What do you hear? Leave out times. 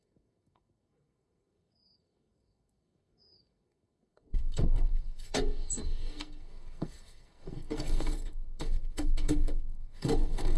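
A few faint bird chirps.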